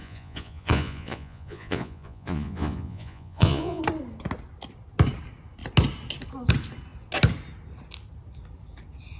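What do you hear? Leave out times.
Basketball bouncing on an asphalt driveway.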